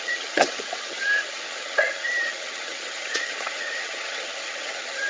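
Stream water rushing steadily over rocks, with a few sharp knocks of stone being handled. The first, about half a second in, has a deep thud, like a heavy rock set down. Brief high-pitched notes come and go throughout.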